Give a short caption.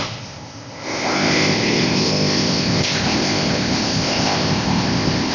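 Rotary can-filling machine.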